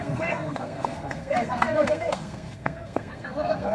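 Crowd of spectators at a distance: scattered voices and shouts over general chatter, fairly quiet, with a few faint sharp knocks.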